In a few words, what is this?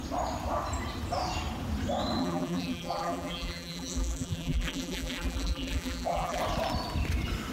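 cough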